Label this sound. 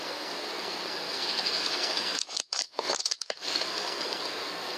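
rifle shot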